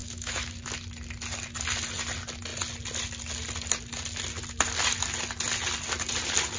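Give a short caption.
Clear plastic packaging bag crinkling irregularly as hands handle it and work it open.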